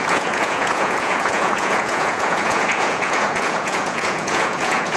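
A student audience applauding: a steady round of clapping from many hands.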